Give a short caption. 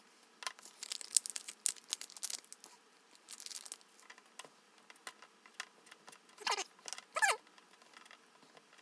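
Light clicks and scrapes of chopsticks against a small ceramic dish as a piece of grilled tuna is pulled apart, with some soft crinkling.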